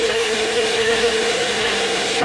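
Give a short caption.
A steady, faint hum with a scattering of soft wooden knocks and taps as MDF spoilboard pieces and small wooden blocks are handled and set down on the CNC bed.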